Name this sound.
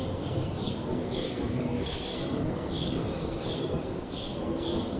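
bird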